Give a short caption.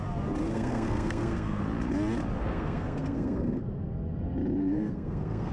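Yamaha YZ125X two-stroke dirt bike engine revving up and down over and over while being ridden hard.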